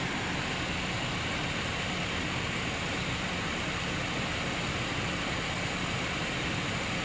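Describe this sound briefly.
A steady low mechanical hum under an even hiss, unchanging throughout.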